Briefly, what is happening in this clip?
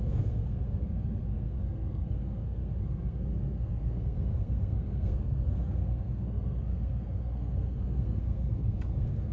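Inside a route bus on the move: steady low engine and road rumble.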